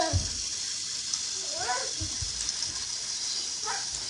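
A young child making short wordless vocal sounds that slide up and down in pitch, three times, with heavy thumps of bare feet stomping on a carpeted floor just after the start and again a little past halfway, over a steady hiss.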